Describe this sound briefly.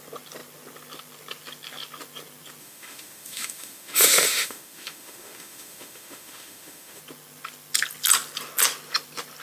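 A person eating a spicy pounded rice-noodle salad with raw shrimp and fresh vegetables close to the microphone: many small crunching bites and chewing.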